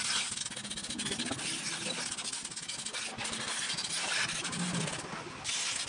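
Steady scratchy rubbing with many small clicks from hand work on an opened 100cc motorcycle engine crankcase, dropping away briefly about five seconds in.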